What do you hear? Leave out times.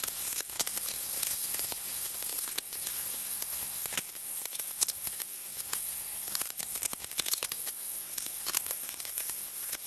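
Scattered clicks and knocks of parts and tools being handled on a milling machine's head, over a steady high-pitched hiss.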